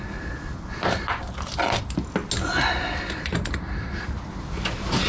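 Metal wrench clicking and tapping against the nuts of a Moto Guzzi V7's bevel box assembly as they are tightened by hand: a few scattered sharp metallic clicks, the loudest between about one and two and a half seconds in.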